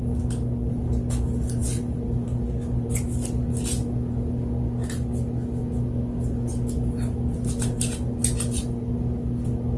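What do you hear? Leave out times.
Small clicks, scrapes and rustles of fingers working a cloth patch along a thin plastic gun-cleaning rod, scattered irregularly over a steady low hum.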